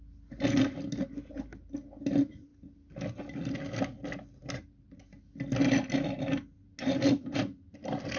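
Die-cast metal toy cars pushed back and forth over a wooden surface by hand, their small wheels rolling on the wood in about six short rumbling strokes with pauses between.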